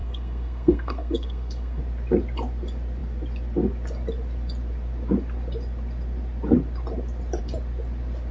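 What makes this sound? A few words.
swallowing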